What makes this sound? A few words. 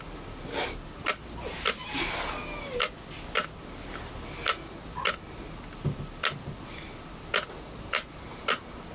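taps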